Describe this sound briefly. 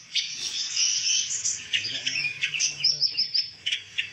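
Caged pancawarna songbirds chirping and twittering: a rapid string of short, high notes.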